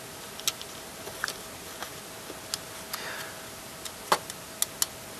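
Light, irregular clicks and taps as an IC chip and printed circuit board are handled, the chip's pins being bent and pressed into the board; the sharpest click comes a little past the middle.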